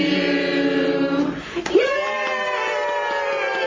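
Voices singing in long held notes: a lower note for the first second and a half, then, after a sharp click about two seconds in, a higher note held steadily.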